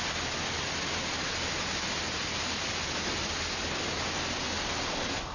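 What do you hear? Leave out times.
Self-serve car wash pressure wand spraying a high-pressure jet of water onto a car's bodywork.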